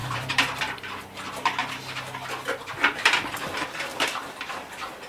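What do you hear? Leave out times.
A pig eating raw pumpkin chunks from a trough, with irregular wet crunching and smacking as it chews.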